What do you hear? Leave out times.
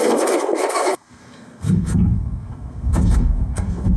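Threaded steel rod being pushed through drilled holes in wooden posts, its threads scraping and rubbing against the wood, with a few sharp knocks.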